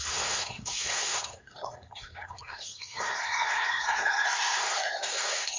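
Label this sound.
airbrush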